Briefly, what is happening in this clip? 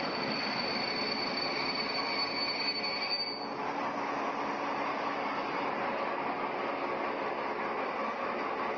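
Diesel railcar's engine running steadily while the train stands at the platform.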